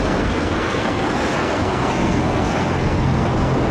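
Boeing 737 jet airliner coming in to land, its engines making a loud, steady roar. A low hum joins in a little over one and a half seconds in.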